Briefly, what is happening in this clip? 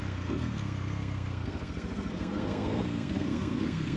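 Dirt bike engine running under way, revving up and falling back several times as the throttle is worked.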